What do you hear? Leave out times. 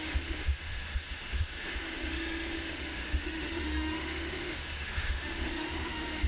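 A go-kart being driven at speed: its motor note rises and falls with the throttle and drops away briefly several times through the corners, over a heavy low rumble.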